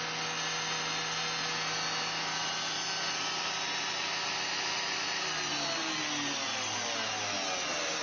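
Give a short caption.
Homemade horizontal belt grinder running free: a 3/4 HP DC motor drives a 2 x 48 inch abrasive belt around its spools, giving a steady hum with a hiss from the belt.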